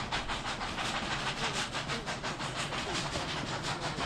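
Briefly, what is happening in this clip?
Double-headed narrow-gauge Rio Grande Mikado steam locomotives working hard up the grade, their exhaust chuffing in a fast, even rhythm with hiss of steam.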